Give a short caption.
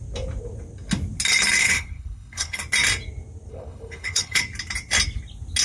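Metal clinking as a tapered lug nut is worked onto the stud through the hub of a chrome wire wheel by hand.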